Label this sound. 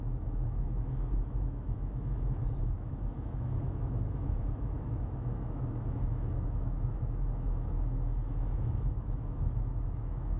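car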